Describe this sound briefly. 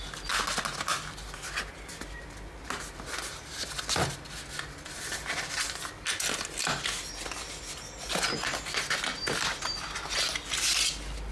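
Hands handling a Samsung Galaxy Note 8 retail box and its contents during unboxing.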